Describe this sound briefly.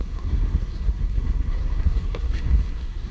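Wind buffeting the microphone in an uneven low rumble, with a few faint clicks.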